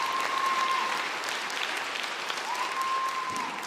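Church congregation applauding in welcome, the clapping thinning out near the end. A steady high tone about a second long sounds twice through it.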